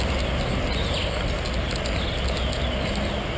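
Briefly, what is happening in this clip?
Outdoor morning ambience: small birds chirping now and then over a steady low rumble.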